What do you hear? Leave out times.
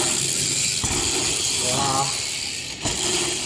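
Bicycles riding dirt jumps: tyres rolling over packed dirt with a few knocks from landings and bike impacts.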